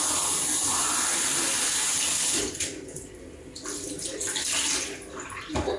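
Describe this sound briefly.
Water running steadily, like a tap.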